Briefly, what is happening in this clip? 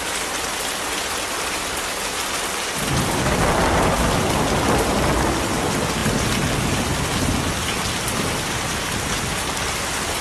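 Steady heavy rain.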